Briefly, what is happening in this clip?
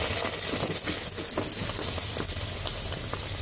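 Hing kochuri deep-frying in hot oil in a karahi, the oil sizzling and crackling around the puffing dough.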